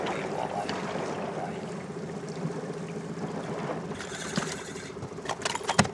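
Small boat's outboard motor running slowly at trolling speed, a steady low hum. Near the end come a few sharp clicks and one louder knock.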